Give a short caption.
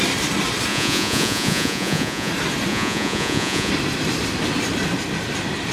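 Freight train of covered hoppers, tank cars, boxcars and coal gondolas rolling past: a steady rumble of steel wheels on the rails.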